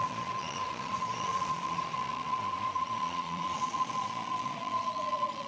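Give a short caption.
Double-deck electric passenger train running along the platform, a steady high whine over a low rumble.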